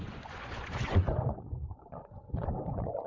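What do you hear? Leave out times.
Water sloshing and splashing with wind on the open-air microphone.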